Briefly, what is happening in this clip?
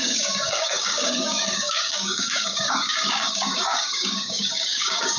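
Chickpeas and diced potato frying faintly in oil in a metal karahi: a soft, steady sizzle with small crackles.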